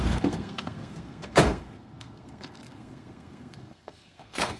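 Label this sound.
door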